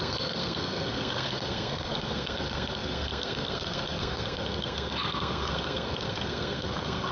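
Downy woodpecker pecking at bark while foraging: quick, irregular light taps.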